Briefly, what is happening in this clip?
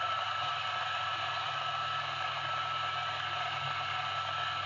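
DF64 flat-burr (64 mm) espresso grinder running, grinding a 15 g dose at a fine espresso setting.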